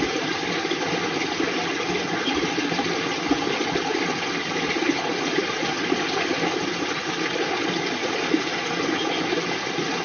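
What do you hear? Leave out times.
Steady rushing noise like running water, unchanging throughout, with a few faint clicks scattered over it.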